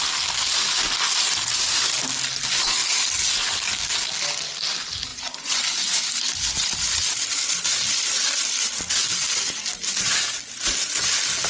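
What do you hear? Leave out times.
A plastic-gloved hand kneading and squeezing salted, blanched mustard greens in a stainless steel colander: continuous crinkling of the glove and wet crushing of the leaves, the salt being worked in for pickling.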